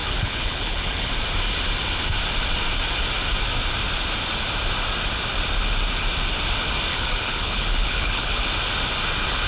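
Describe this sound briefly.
Turbulent white water rushing out below a dam, a steady hiss with a low rumble underneath.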